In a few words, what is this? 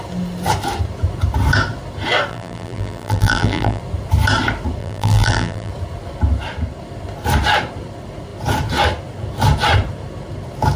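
knife chopping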